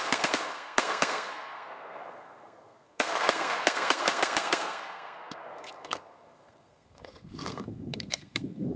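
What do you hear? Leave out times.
AR-15 rifle with a lightweight bolt carrier group firing 68-grain rounds.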